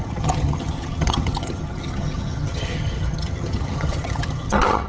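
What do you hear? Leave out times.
Basset hound eating, with wet chewing and lip-smacking clicks coming irregularly.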